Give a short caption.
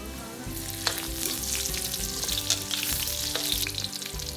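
Stir-frying in a wok: garlic and chillies sizzling in hot oil while a metal ladle scrapes and clinks against the pan.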